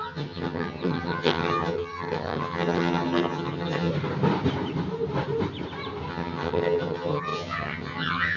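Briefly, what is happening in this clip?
Chickens clucking.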